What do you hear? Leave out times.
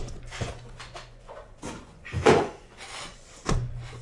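Aluminium card briefcase being handled: it slides out of its cardboard box and is set down on a table, giving several separate knocks and thunks.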